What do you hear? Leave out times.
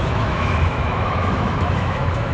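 Loud indoor sports hall ambience.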